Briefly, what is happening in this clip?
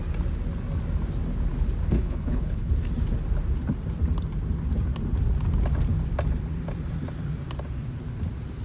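Car driving on city streets.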